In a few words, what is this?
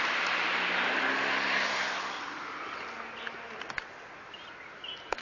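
vehicle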